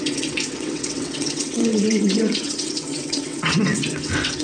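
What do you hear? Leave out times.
Tap water running into a bathroom sink while a face is washed by splashing it from cupped hands, with a few short, louder splashes.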